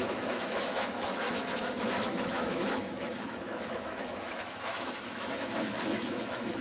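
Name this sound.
aircraft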